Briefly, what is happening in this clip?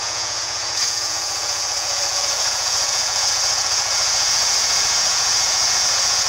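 Sawmill band saw ripping a thick timber plank lengthwise: a loud, steady, high hiss of the blade in the wood.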